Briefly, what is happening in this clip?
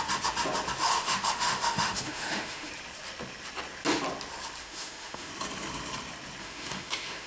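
Hand work on thin wood veneer: fingers rubbing and pressing paper tape onto the veneer, and a snap-off utility knife scoring the veneer along a steel rule.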